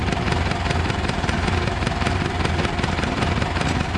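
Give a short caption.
Fendt tractor's diesel engine running steadily.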